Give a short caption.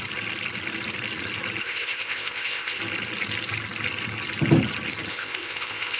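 Pot of korko soup boiling, a steady bubbling hiss.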